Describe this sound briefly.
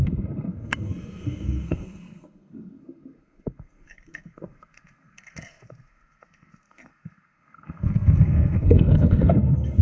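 Scuba diver breathing underwater through a regulator.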